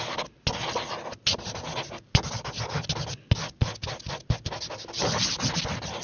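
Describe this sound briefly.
Copic marker nibs rubbing and scratching across paper in continuous strokes, broken by frequent sudden brief gaps.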